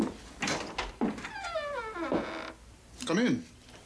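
Footsteps on a wooden floor, then a wooden door's hinges creaking as it swings open: one long creak falling in pitch that stops abruptly. A short wavering creak follows near the end.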